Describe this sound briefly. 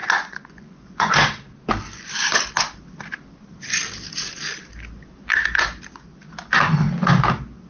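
Clear, glossy slime being squished, folded and stretched by hand, giving irregular wet clicks, pops and crackles as air pockets burst.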